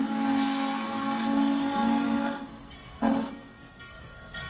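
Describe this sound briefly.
Norfolk & Western J-class No. 611 steam locomotive sounding two long blasts on its steam whistle.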